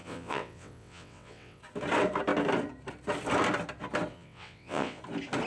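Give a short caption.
The sheet-metal cover of a Hypertherm Powermax 45 plasma cutter is lowered and worked back onto the chassis, giving scrapes, clunks and knocks.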